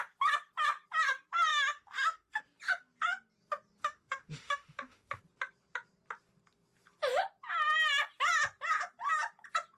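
A boy laughing hard in rapid, high-pitched bursts, about three a second, almost like gobbling. The laughter tails off in the middle, pauses briefly, then breaks out loudly again near the end.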